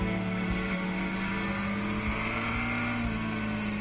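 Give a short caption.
Kawasaki Ninja sport bike engine running at speed with wind rushing over the camera microphone; its pitch rises slightly.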